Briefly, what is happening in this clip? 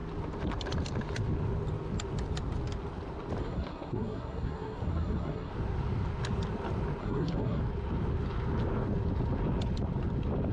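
Wind rushing over the microphone of a camera on a moving bicycle, with the tyres rolling on asphalt.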